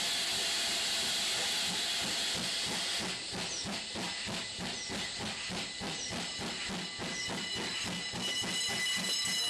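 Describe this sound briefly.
Steam locomotive.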